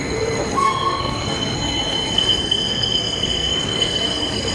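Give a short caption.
Vintage Lo-V subway cars rolling slowly into the station. A steady rumble runs under several shrill, drawn-out steel wheel squeals that shift in pitch and come and go.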